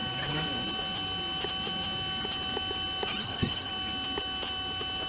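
Steady electrical whine of several high tones over a hiss, with scattered sharp clicks.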